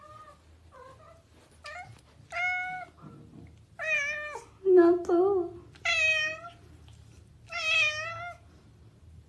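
A domestic cat meowing repeatedly: short, faint meows at first, then louder, longer ones from about two seconds in.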